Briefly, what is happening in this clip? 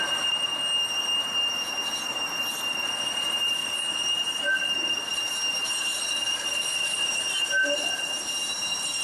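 Steel wheels of a TTC Flexity Outlook streetcar squealing as it rounds the tight curve of a turning loop.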